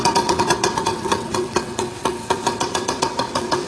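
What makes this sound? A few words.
motorbike engine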